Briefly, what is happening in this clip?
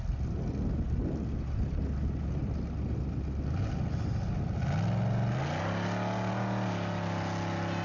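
Off-road buggy's engine rumbling.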